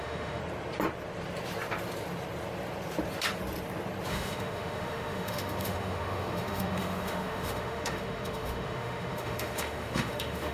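Sharp clicks and ticks of a thin prying tool against the iPad Pro's glass screen and aluminium frame as the glued screen is pried loose along its edge: one loud click about half a second in, a couple of smaller ones about three seconds in, and another near the end, over a steady low hum.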